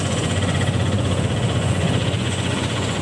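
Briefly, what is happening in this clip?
Engine-driven power rice thresher running loudly and steadily under load as bundles of rice stalks are fed into its threshing drum.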